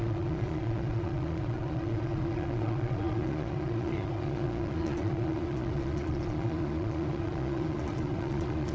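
Volvo B9TL double-decker bus heard from inside the saloon while moving, its engine and drivetrain running steadily. A constant vacuum-cleaner-like 'hoover' whine sits over the road and engine noise.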